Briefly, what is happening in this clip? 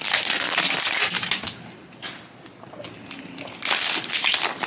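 Plastic wrapper of a blind-box toy capsule ball crinkling as it is handled and peeled off.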